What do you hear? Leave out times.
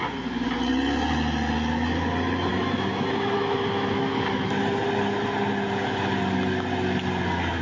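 Caterpillar D6R XL bulldozer's diesel engine running hard as it pushes soil with its blade. The engine note holds high.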